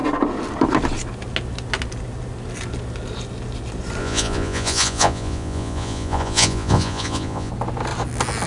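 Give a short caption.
Hand-work noises: scattered light clicks and rustles of hose and wiring being handled, over a faint steady hum.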